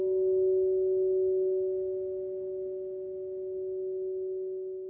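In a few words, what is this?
singing bowl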